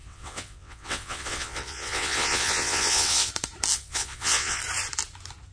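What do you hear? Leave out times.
Plastic cling wrap being pulled off the roll and torn, with crinkling.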